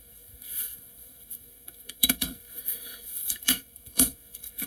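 Small metal and plastic parts of a folding knife clicking and tapping together as it is put back together by hand: about six sharp clicks in the second half.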